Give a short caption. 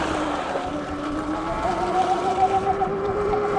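Sur Ron Light Bee X electric dirt bike's motor and drivetrain whining, the pitch rising and falling as speed changes, over a rush of wind and tyre noise on the dirt trail.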